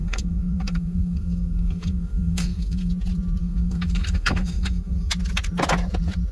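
Scattered light clicks and taps of a screwdriver, screws and small parts on a laptop's metal bottom chassis during disassembly, with a few sharper clicks in the second half. A steady low hum runs underneath.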